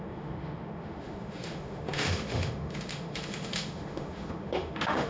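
Handling noise: a run of scattered clicks and rustles, then two sharp clicks near the end, the second one the loudest.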